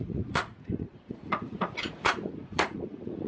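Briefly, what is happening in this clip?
Hammer blows on a red-hot bearing-steel knife blade lying on a steel anvil, hand-forging it into shape.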